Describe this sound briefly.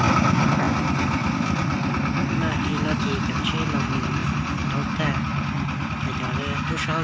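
Engine of a small farm truck running steadily, heard from on board, with a rapid low pulsing.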